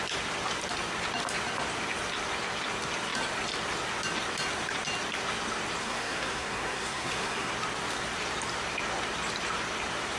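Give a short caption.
Chopsticks clicking and tapping against a ceramic bowl while mixing and lifting noodles.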